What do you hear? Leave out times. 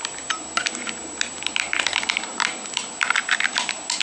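A metal knife blade prying at the plastic casing around the central button of an LG Magic Motion TV remote.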